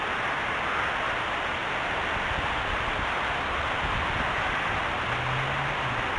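Steady outdoor background hiss, with a faint low hum for about a second five seconds in and a few faint low bumps near the end.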